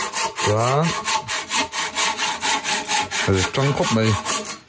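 Hand saw cutting through a wooden log in quick, even back-and-forth strokes, stopping shortly before the end.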